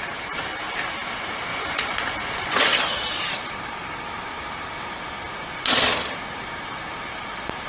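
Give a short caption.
A white cable scraping and rattling against a wooden floor and dresser as a cat bats and tugs at it. It comes in a few short bursts.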